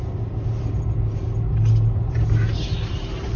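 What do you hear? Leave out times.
Car driving slowly, heard from inside the cabin: a steady low engine and road rumble.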